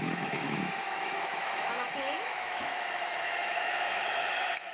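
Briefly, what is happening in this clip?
Electric hand mixer running steadily, its beaters whipping eggs and sugar into a thick, creamy sponge-cake batter in a metal bowl.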